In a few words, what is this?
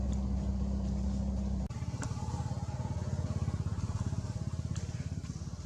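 engine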